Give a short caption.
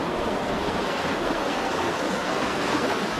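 Steady rushing of a creek's riffle, fast water running over rocks, at an even level throughout.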